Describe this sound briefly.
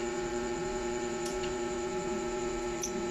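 Steady electrical mains hum made of several steady tones.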